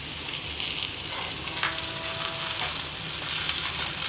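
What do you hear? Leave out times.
Thepla flatbread laid on a hot, oiled iron tawa.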